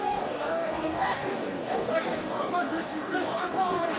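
Crowd of spectators talking and shouting, many voices overlapping in a large hall.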